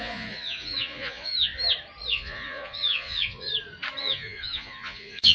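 Birds chirping: a run of short high peeps that rise and fall, two or three a second, with a sharp knock near the end.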